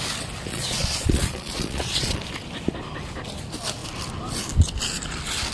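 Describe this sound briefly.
Footsteps and rustling on a leaf-covered dirt trail, with dogs moving about close to the microphone.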